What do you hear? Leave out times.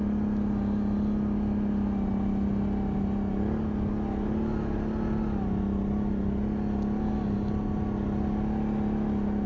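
ATV engine running at steady high revs.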